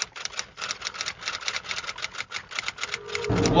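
Rapid, evenly spaced typewriter-style key clicks, about seven a second, sounding while the on-screen title is written in. They stop about three and a half seconds in, when steady car-cabin road rumble and a man's voice begin.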